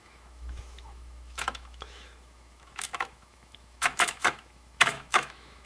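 Mechanical computer keyboard keys clicking as a lump of cleaning gel is pressed down onto them: a few single clicks, then quick clusters of several clicks.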